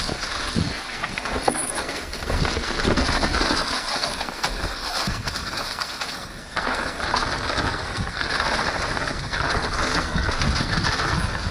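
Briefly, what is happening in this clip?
Trek Slash mountain bike ridden fast down a dirt trail: a steady rush of tyre noise on dirt and leaves, wind on the camera microphone and bike rattle, rising and dipping with the bumps.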